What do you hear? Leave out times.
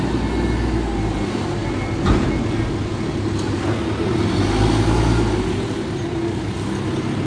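Toyota forklift engine working.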